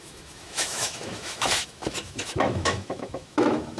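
A cloth shop towel rustling and rubbing against a small metal engine part as it is wiped, in a handful of short, uneven scuffs.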